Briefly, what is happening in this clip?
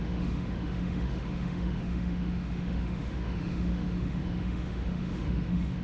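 Cab of an NS DDZ double-deck electric train running along the line: a steady rumble of wheels on rail under an even electrical hum.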